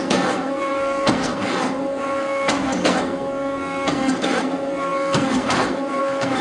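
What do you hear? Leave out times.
Forging press running with a steady hum that strengthens and weakens as it loads, over irregular sharp knocks as the dies squeeze red-hot axe steel to draw out the beard of a sloyd axe.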